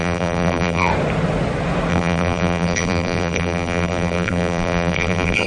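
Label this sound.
spoon and mug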